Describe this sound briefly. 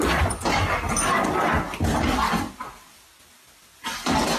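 A dog dashing around the room in play, its paws thumping and scrabbling, with small dog noises among them.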